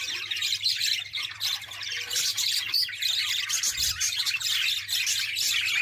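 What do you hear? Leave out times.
A colony of budgerigars chattering, a dense, unbroken mix of many overlapping chirps and warbles, with a few brief low thumps.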